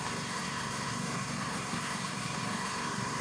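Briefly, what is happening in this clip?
Airlessco Sure Stripe 3650 line striper's small gasoline engine running steadily at an even speed, driving the airless pump while water is flushed through the system until it runs clean.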